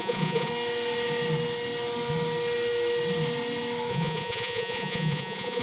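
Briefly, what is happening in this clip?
CNC spindle at 18,000 rpm driving an Onsrud end mill through 6061-T6 aluminium. It gives a steady, high cutting whine.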